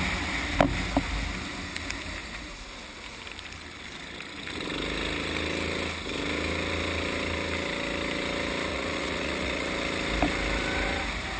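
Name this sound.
kart engine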